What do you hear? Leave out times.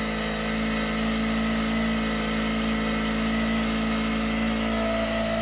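Mercury 9.9 hp four-stroke outboard kicker motor running at a steady high idle.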